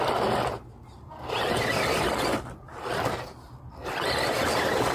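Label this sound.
RC car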